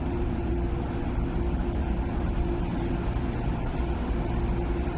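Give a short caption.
Steady mechanical hum of an underground railway platform: a constant mid-pitched tone over a low rumble, unchanging throughout.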